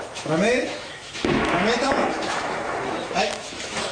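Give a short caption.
Gunfire during an armoured assault: scattered sharp shots through the whole stretch.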